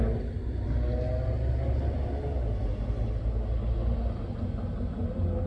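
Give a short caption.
Diesel locomotive of a passenger train pulling away in the distance: a steady low rumble with a faint droning engine tone that wavers slightly.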